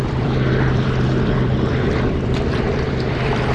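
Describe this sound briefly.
Water lapping and sloshing close to the microphone at the surface, from a paddle board on calm water, over a steady low hum.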